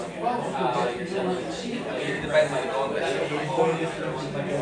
Soundscapes > Urban
Irish Pub
A small pub in Irland